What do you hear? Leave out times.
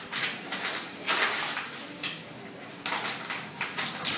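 Wrapping paper rustling and crinkling in short, irregular bursts as a small present is unwrapped by hand.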